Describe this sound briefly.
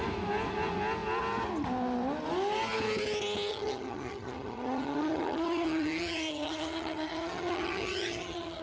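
Drift motorcycle engines revving hard, their pitch swinging up and down again and again as the throttle is worked.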